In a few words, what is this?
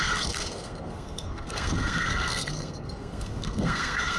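fishing reel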